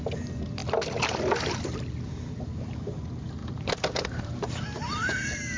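Steady low rumble of a small fishing boat on the water, with two brief splashy bursts, about a second in and near four seconds in, as a fish is lifted from the water. Near the end comes a high call that rises and then falls.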